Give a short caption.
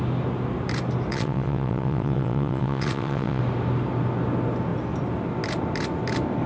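Steady hum of the crane machinery lifting the load.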